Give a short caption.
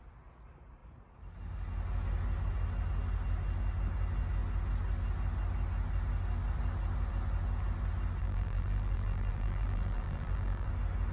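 Distant approaching train.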